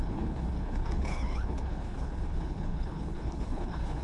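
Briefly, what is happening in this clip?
4x4 driving slowly over a rutted, muddy track.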